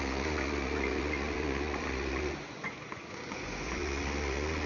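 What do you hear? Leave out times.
Diesel engine and hydraulics of a tracked Hyundai excavator with a felling head, running steadily under load while it cuts and lays down a large tree.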